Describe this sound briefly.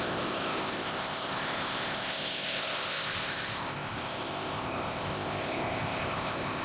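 DT1000 wood polishing machine running: a loud steady mechanical noise with a high screeching edge and a few faint steady tones, with no pauses.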